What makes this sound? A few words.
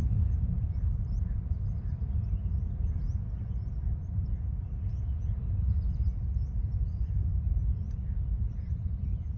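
wind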